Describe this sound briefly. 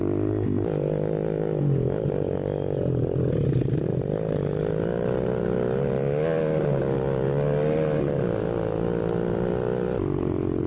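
A small pit bike engine running, its pitch wavering up and down with the throttle.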